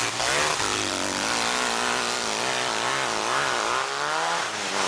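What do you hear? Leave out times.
Competition hillclimb motorcycle engine running hard as the bike climbs a steep dirt hill, its pitch rising and falling again and again as the throttle is worked.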